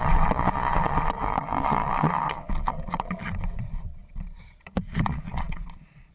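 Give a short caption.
Wheels of a Tufftrail dog scooter rolling fast over tarmac and paving, a loud rumble with wind buffeting the microphone, pulled by a Malamute on a line.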